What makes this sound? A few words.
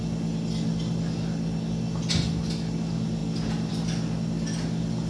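hum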